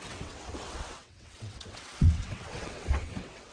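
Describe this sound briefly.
Footsteps of people walking over a rug and a debris-strewn floor, with clothing rustling and scuffs of litter underfoot.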